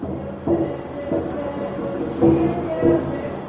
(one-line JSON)
{"title": "Rue de la Cuve, Ixelles, Belgique - Singing in the time of Corona", "date": "2020-04-24 19:32:00", "description": "A family passed in the street. The mothers was singing and playing an instrument, the father pushed the stroller, and the children were playing around.", "latitude": "50.83", "longitude": "4.38", "altitude": "67", "timezone": "Europe/Brussels"}